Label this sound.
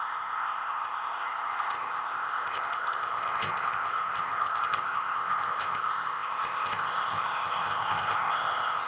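model train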